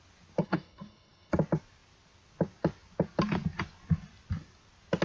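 Clicking at a computer keyboard: about a dozen short, sharp clicks, several in close pairs, with a quicker run in the middle.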